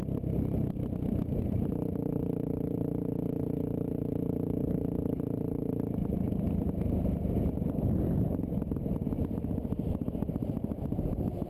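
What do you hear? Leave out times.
Off-road vehicle engine running loud and close.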